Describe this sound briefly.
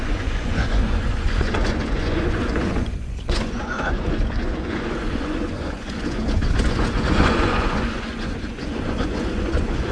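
Mountain bike riding fast down a rough, rocky dirt trail: a continuous rattle and clatter of the bike and its tyres over rocks and loose dirt, with a steady low rumble underneath and irregular sharper knocks from bumps.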